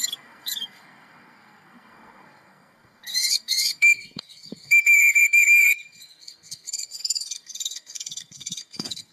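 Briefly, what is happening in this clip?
Common kestrels calling in rapid series of short, high, repeated notes.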